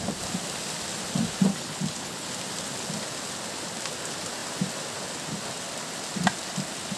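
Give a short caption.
Steady rain falling.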